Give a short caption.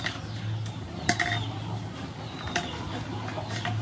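Chickens clucking now and then.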